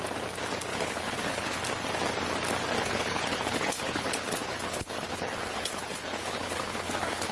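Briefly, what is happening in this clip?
Heavy rain falling steadily, with wind blowing.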